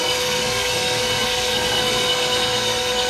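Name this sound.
metal lathe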